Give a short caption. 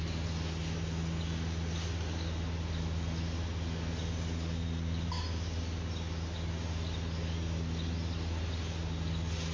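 Steady low electric machine hum.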